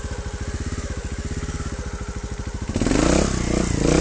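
Trials motorcycle engine ticking over steadily, then revved hard about three seconds in, the pitch rising and wavering as the rear tyre fails to grip on slippery wet mud.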